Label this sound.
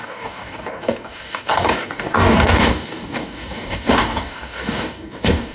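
paper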